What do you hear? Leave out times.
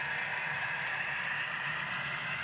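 Model train running along the layout's track.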